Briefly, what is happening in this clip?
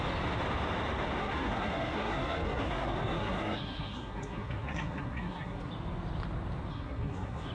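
Northern electric multiple unit passing close on the electrified line: wheels rumbling on the rails with a steady motor whine, slowly fading as it runs away.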